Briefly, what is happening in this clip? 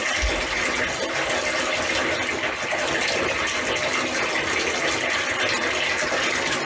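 Hot water running steadily from a bath tap into a filling bathtub, an even splashing rush.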